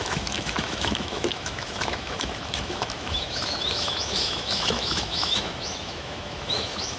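Two dogs eating soft chopped vegetables, fruit and meat from a paper plate: a steady run of wet chewing, licking and smacking clicks. Around the middle a quick series of high chirps sounds in the background.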